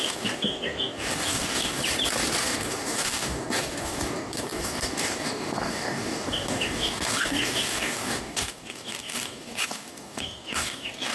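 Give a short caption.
Dry fallen bamboo leaves crunching and rustling underfoot and under the hands as the shoots are dug and cut, with a few sharp knocks. A bird calls again and again in short quick series of high notes.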